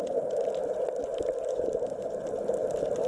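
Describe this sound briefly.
Underwater sound picked up by a camera's microphone while submerged: a steady muffled rushing with many scattered sharp clicks throughout.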